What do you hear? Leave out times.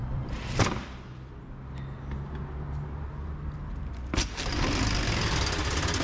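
Fire engine's diesel engine idling steadily.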